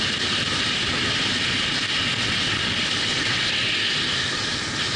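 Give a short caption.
Car being driven hard on a race circuit, heard from an onboard camera: engine note and wind and road noise, with the engine pitch rising several times under acceleration.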